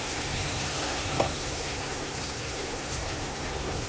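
Marinated chicken pieces and onion frying in hot oil in a kadai, a steady sizzle, with one small click about one and a half seconds in.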